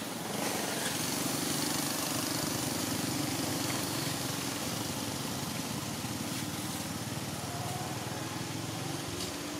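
An engine running steadily, a low drone that rises in pitch near the end.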